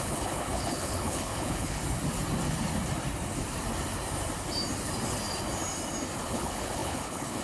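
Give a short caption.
Diesel-hauled passenger train passing close by.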